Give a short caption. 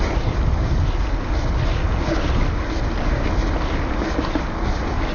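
Wind buffeting the camera microphone on a gravel bike ridden at about 20 km/h, over the steady rumble of tyres on a dirt and leaf-covered trail. Frequent small clicks and rattles run throughout.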